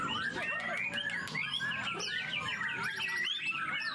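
Several white-rumped shamas singing at once, a dense overlapping chorus of varied whistled phrases and quick chirps, with a fast rattling trill a little after the middle.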